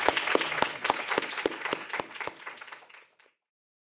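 Audience applause, a haze of clapping with some loud individual claps standing out, thinning and fading until it cuts off to silence about three and a half seconds in.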